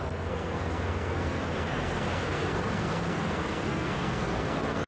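Busy city street traffic: motor scooters and cars running past in a steady rumble of engines and tyres. The sound cuts out for an instant near the end.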